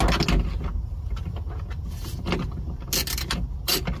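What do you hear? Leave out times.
Irregular clicks and metallic clinks of a ratchet and seat-belt anchor hardware as the seat belt's upper anchor bolt is worked, with knocks against the plastic interior trim. A steady low hum runs underneath.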